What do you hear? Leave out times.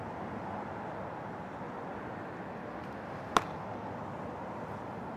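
Softball pitches smacking into a catcher's mitt with sharp single pops.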